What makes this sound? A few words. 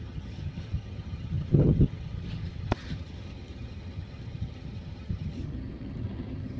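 vehicle engine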